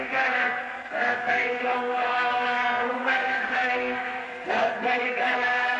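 A man's voice chanting an Arabic nasheed without instruments, in long held notes. A new phrase slides up about a second in and again near five seconds.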